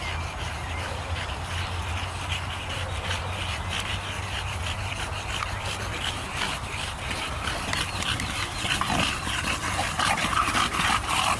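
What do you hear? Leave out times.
English bulldogs breathing hard and panting on leashes while they move through grass.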